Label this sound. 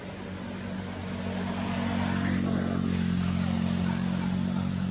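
vehicle engine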